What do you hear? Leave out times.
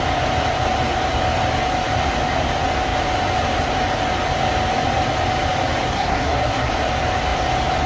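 Hitachi machine-room-less traction lift car travelling upward at its 2 m/s rated speed.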